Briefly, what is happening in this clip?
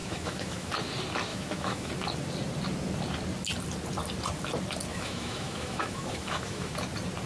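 Close-miked chewing and biting of a person eating chicken and broccoli by hand, with many short wet mouth clicks and smacks.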